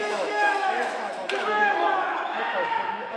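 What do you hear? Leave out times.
Handball match sound in a sports hall: players' and spectators' voices calling out, with the ball bouncing on the court and short knocks throughout.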